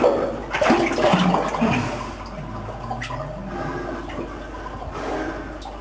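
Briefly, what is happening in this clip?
Water sloshing and splashing as a person wades through a flooded brick-lined mine tunnel, with irregular splashes and knocks throughout.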